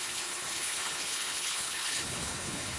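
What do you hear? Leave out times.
Takagi DM-110 165 mm corded circular saw spinning up and cutting through a board, with a vacuum drawing dust through the saw's homemade collection duct.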